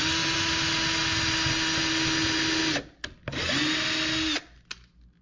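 Cordless drill boring a pilot hole into a wooden board: a run of about three seconds, a brief pause, then a second, shorter run of about a second, the motor's pitch rising as it starts and falling as it stops each time. A couple of short knocks follow near the end.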